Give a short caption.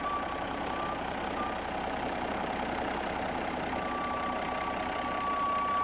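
John Deere 6030 tractor's six-cylinder diesel engine running under load as it tows a dead forklift.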